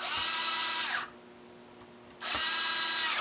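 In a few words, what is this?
power screwdriver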